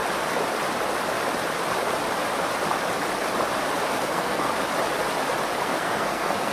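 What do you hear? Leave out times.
Shallow river rushing steadily over rocks in small rapids.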